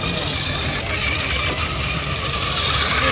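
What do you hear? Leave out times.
Several radio-controlled racing hydroplanes running on the water: a steady motor whine that wavers slightly in pitch as the boats go round the course.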